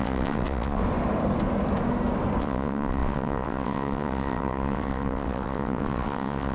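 Footsteps of someone walking on the footbridge, regular, about three a second, over a steady low rumble of outdoor noise.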